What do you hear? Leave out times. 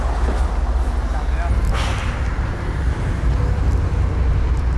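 Vintage Chevrolet pickup truck driving: a steady low engine rumble with road noise.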